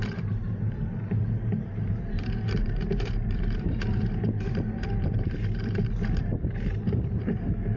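Steady low rumble of a bicycle ride over brick paving, with frequent small clicks and rattles.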